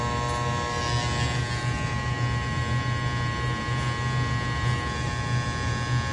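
Corded electric hair clippers running with a steady buzz.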